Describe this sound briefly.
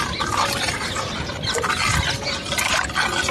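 Milk being stirred in a steel kadhai, with a steel spoon and a whisk clinking and scraping against the metal pan in a run of irregular small clicks. Birds chirp in the background.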